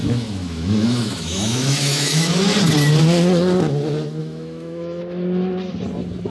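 Rally car engine revving hard through a bend, its pitch dipping and rising as the driver works the throttle, then climbing as the car accelerates away, with a rush of noise as it passes about one and a half seconds in. It settles to a steadier, fainter note for the last couple of seconds.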